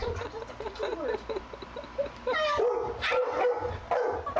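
A yellow Labrador-type dog whining and yelping, then giving about four short, sharp barks in the last two seconds.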